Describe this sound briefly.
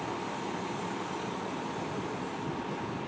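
Fire engines' diesel engines idling, a steady even engine noise with a thin steady tone running through it.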